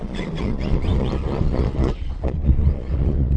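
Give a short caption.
Wind buffeting the microphone over a radio-controlled truck driving on rough ground, with a few sharp clicks.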